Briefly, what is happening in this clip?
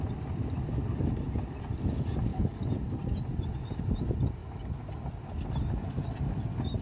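Heavy earthmoving machinery at work on rock: an engine running under load beneath a steady, dense clatter of stone and steel.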